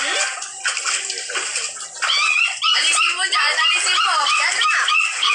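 Water splashing and sloshing in an inflatable kiddie pool. About two seconds in, high-pitched voices take over.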